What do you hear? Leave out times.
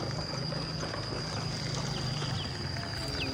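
Rural outdoor ambience: a steady high-pitched insect drone runs throughout over a low rumble.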